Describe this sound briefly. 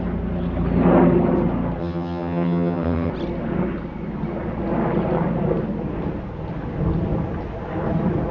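Distant helicopter droning steadily.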